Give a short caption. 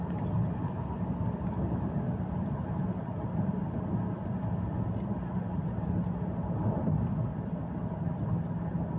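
Steady engine and road noise heard inside a vehicle cruising along a highway: a constant low hum under an even rush, with no change in speed.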